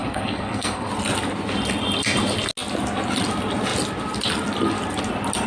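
Close-up eating sounds: chewing and mouth sounds of rice and chicken curry eaten by hand, with fingers working rice on a brass plate, heard as scattered small clicks and a louder burst near the end.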